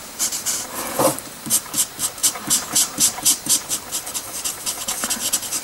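Felt nib of a Twinmarker alcohol marker rubbing back and forth on white card in a blending pass, a faint run of short scratchy strokes, about four a second.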